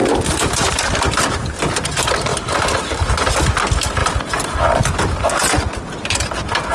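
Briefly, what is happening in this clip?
Irregular clicks, taps and clatter of pliers and sheet-metal and plastic parts as a gas dryer's control panel and wiring are pried and pulled apart by hand.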